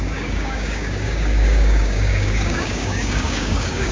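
Outdoor street noise on a wet high street: a low rumble swells to its loudest about one and a half seconds in, then eases back.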